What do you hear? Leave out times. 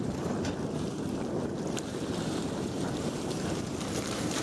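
Surf washing and foaming over the rocks at the water's edge, a steady rushing noise, with wind buffeting the microphone.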